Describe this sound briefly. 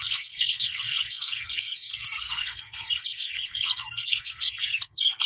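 Budgerigar chatter: a continuous, dense stream of high chirps and warbles without pause.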